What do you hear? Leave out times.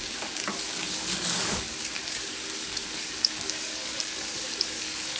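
Steelhead trout fillets frying in hot oil in nonstick pans.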